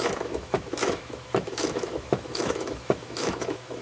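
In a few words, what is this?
ratchet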